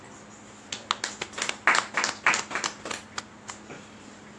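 A small audience clapping by hand for about three seconds, a run of sharp separate claps that thins out and stops: applause at the end of a poem reading.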